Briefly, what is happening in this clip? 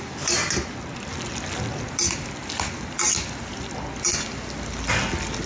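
Metal chopsticks mixing dressed noodles in a stainless steel bowl: a soft wet stirring sound broken by about eight sharp clinks of the chopsticks against the bowl.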